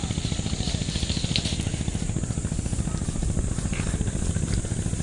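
A motor running steadily: a low rumble with a fast, even pulse.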